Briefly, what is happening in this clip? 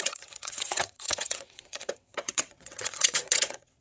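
Small plastic toy parts and packaging being handled, rustling and clicking in uneven bursts with short pauses.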